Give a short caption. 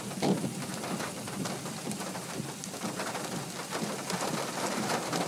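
Rain falling on a car's roof and windshield, heard from inside the car, with occasional sharper drop hits.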